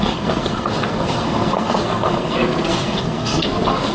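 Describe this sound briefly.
Outdoor ambience of a football drill on a dirt pitch: scattered short taps and knocks from ball touches and footsteps, with faint distant voices and chirps.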